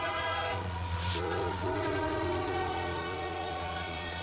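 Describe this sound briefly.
Canadian Pacific GE ES44AC diesel locomotive sounding its fouled, off-tune multi-chime air horn over the low rumble of its engine.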